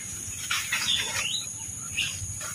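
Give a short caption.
Leaves and branches rustling in irregular bursts as a person pushes through dense bushes.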